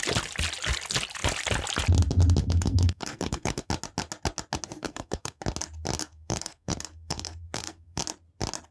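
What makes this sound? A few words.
tapping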